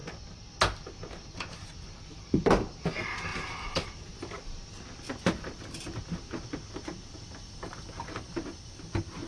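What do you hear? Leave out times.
Clicks and knocks of a plastic recessed dryer vent box being handled and pushed into a wall opening between wooden studs.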